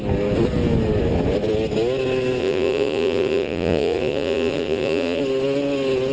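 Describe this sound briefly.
Vintage racing three-wheeler's engine at full racing pace, close up from on board the machine. The revs climb and fall again and again as it accelerates and backs off, with short drops in pitch at each shift or lift.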